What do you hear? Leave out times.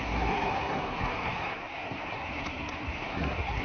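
A car driving on the road: steady road and wind noise.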